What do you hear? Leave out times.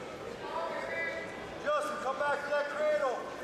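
People shouting during a wrestling bout, in short loud bursts with quieter gaps between, as several voices call out.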